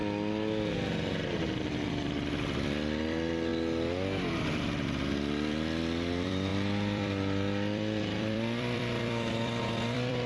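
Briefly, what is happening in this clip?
An engine running without a break, its pitch wandering up and down.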